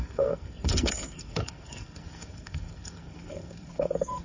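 Scattered knocks and clatter of fishing gear being handled on a bass boat's deck, the loudest about half a second in, with a couple of brief squeaks and a faint steady hum underneath.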